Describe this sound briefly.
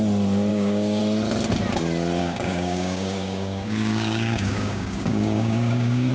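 Rally car engines running hard on a gravel special stage, revving up and dropping back through gear changes as the cars drive away.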